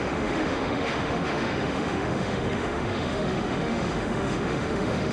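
New York City subway train running along the track: a steady loud rumble of wheels on rails, with a few clacks as the wheels pass over rail joints.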